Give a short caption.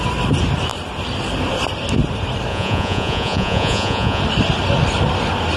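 Distant diesel locomotive-hauled passenger train approaching: a low, steady rumble that slowly grows.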